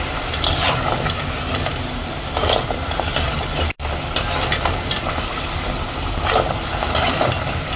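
Cassava balls deep-frying in hot oil with a steady bubbling sizzle as they turn golden-brown. A slotted metal spoon scrapes and knocks against the pot a few times as the balls are stirred and turned.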